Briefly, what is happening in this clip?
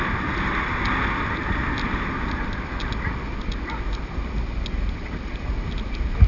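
Wind rush on a GoPro's microphone and the tyre rumble of a mountain bike rolling on a paved lane.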